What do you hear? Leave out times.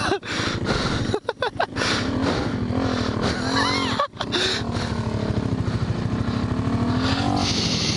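Honda Grom's small single-cylinder motorcycle engine running under throttle while being ridden, its pitch rising and falling several times, with a few brief dips in the sound.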